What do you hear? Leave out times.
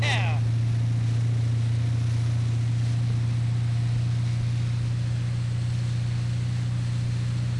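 Motorboat engine running steadily at towing speed, a loud constant drone, with water spray and wind rushing over the microphone.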